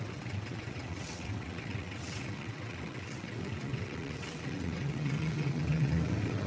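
Vehicle engine running close by: a low, steady rumble that gets louder, with a clearer engine hum, over the last couple of seconds. Faint short high ticks come about once a second.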